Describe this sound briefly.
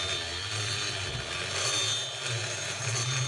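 A motor-driven right-angle dental lab handpiece spinning a carbide burr, grinding metal inside the ports of a two-stroke chainsaw cylinder.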